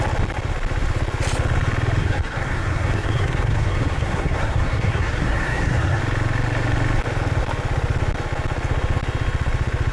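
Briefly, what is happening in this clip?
KTM 390 Duke's single-cylinder engine running steadily under way, a continuous low, pulsing exhaust note.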